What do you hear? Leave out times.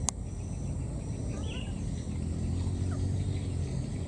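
Outdoor ambience: a steady low rumble and a steady high hiss.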